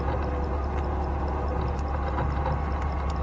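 Wet gill net being hauled by hand over the side of a small boat: scattered light drips, splashes and clicks over a steady low hum.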